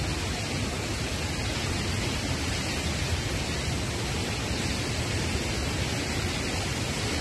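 Torrent of muddy floodwater rushing steadily through a washed-out road, a loud, dense, unbroken rush of water close to the microphone.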